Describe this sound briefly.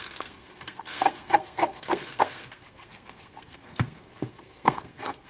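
A spoon scraping and stirring a thick melted chocolate, peanut butter and butter mixture in a plastic bowl, in irregular strokes with small knocks against the bowl's sides.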